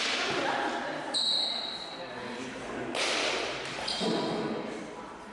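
Steel longswords clashing in a bind, with a high metallic ring from the blades starting a little over a second in and a shorter ring after another contact about three and a half seconds in. Hissing bursts of movement and footwork sound between the contacts, echoing in a large hall.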